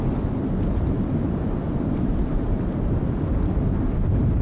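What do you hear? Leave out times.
Steady rush of fast, turbulent river water, with wind buffeting the microphone in a low rumble.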